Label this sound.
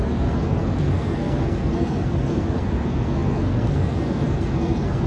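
machine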